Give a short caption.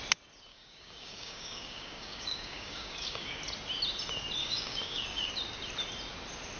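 Birds chirping in woodland over a steady outdoor noise, with the rustle of dry wood shavings being gathered by hand.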